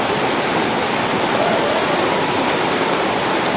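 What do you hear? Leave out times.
River water flowing steadily past, an even wash of noise that holds without a break.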